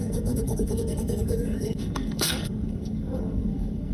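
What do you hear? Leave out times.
Cotton pad held in tweezers rubbing and wiping the polished metal of a compact case: a soft scratchy rustle in short strokes.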